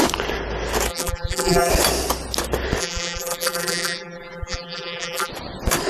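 Metal door latches of an insulated sheet-metal smoker being fastened shut: one sharp click just after the start, then lighter clicks and rattles as the lower latch is worked, with two clearer clicks near the end.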